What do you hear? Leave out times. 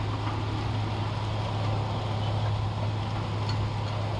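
White 4-270 tractor's diesel engine running steadily under load as it pulls a strip-till bar through the field, a constant low engine drone with rattling field noise.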